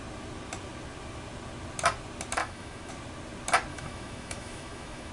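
Computer mouse clicking as files are selected and dragged: about ten sharp, irregular clicks, with two louder ones a little before the middle and about two-thirds through, over a steady low hiss of room noise.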